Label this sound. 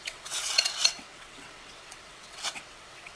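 chopsticks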